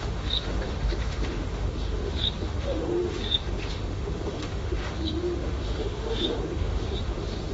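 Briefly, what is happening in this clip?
Cat purring steadily and softly close to the microphone, with birds chirping now and then in the background.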